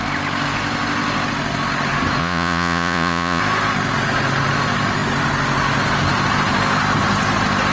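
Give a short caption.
John Deere 6330 Premium tractor pulling a trailer.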